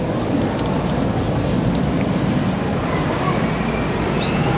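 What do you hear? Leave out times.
Steady outdoor background rumble like distant road traffic.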